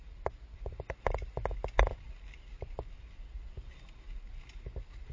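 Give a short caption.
Mountain bike riding fast down a dirt singletrack, heard through a helmet camera's microphone.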